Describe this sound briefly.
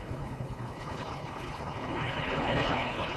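Snowmobile engine running while being ridden along a snow trail.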